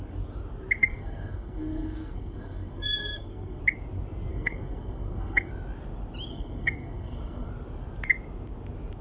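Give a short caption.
Wild birds calling in the trees.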